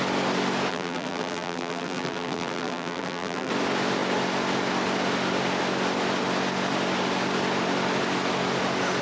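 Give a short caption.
Steady mechanical hum with a constant rushing noise behind it, even throughout.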